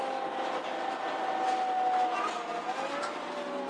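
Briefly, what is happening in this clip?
MAN Lion's City G articulated city bus heard from inside while driving.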